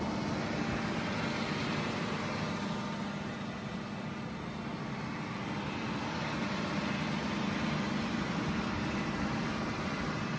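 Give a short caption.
John Deere R4038 self-propelled sprayer's diesel engine running steadily as the machine drives and sprays.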